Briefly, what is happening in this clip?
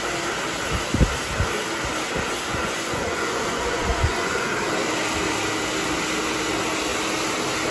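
Hand-held hair dryer blowing steadily while hair is pulled through a round brush for a blow-dry. A few brief thumps break in.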